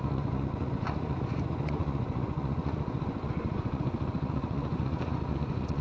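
Steady low rumble of a small engine running at an even idle, with a couple of faint clicks about a second and two seconds in.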